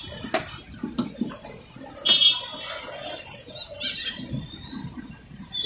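A butcher's knife working at a slaughtered chicken on a metal-topped table: a few light knocks and some scraping, with short high squeaks at the start, about two and a half seconds in and near the end.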